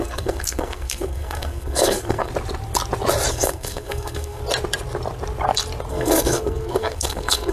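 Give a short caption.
A person eating spicy rice noodles, slurping and chewing close to the microphone: an irregular run of short, sharp mouth clicks and bites.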